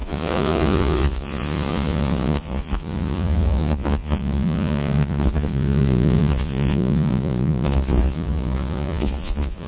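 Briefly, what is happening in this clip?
Stick (MMA) welding arc on thin galvanized square tube, crackling and sputtering. The arc is broken and re-struck in a stop-start rhythm.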